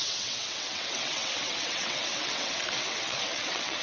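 Steady hiss of storm water, rain and running runoff, with no single sound standing out.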